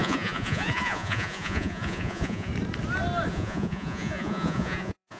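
Voices shouting and calling out across a youth football pitch during play, many short calls overlapping, with wind rumbling on the microphone and a few sharp knocks. The sound cuts out abruptly for a moment near the end.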